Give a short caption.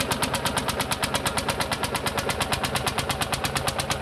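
Single-cylinder two-stroke hot-bulb semi-diesel tractor engine running at a steady, even beat.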